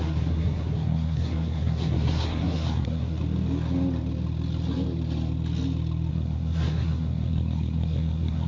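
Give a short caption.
Porsche 911 GT2 RS Clubsport 25's 3.8-litre twin-turbo flat-six idling steadily at a constant, even pitch from its twin centre exhaust tips.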